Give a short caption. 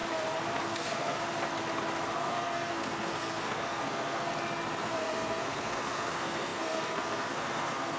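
Outboard motor running steadily as the lobster boat cruises under way, a constant drone with an unchanging pitch.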